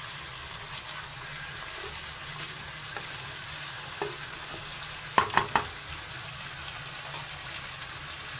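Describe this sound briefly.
Potatoes, chicken and green capsicum sizzling in hot oil in a non-stick pan as a spatula stirs them, with a steady frying hiss.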